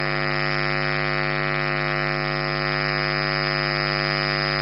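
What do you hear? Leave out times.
Vertical wind tunnel's fans running at steady power, a constant buzzy droning hum that does not change.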